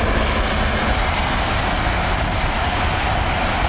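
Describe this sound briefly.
LNER Class 801 Azuma electric train passing at speed.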